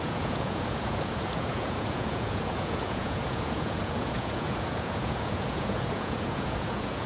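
Shallow mountain creek rushing steadily over rocks, a continuous even hiss that cuts off suddenly at the end.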